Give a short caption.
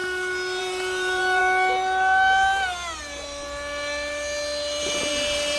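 Radio-controlled model MiG jet flying overhead, its motor giving a steady high whine.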